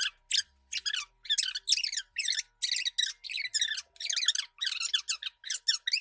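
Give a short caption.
A person's voice played back fast-forwarded, heard as rapid high-pitched squeaky chatter with no low tones.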